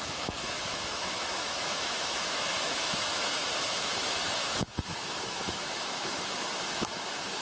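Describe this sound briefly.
Steady rushing of a small waterfall spilling over a rock ledge.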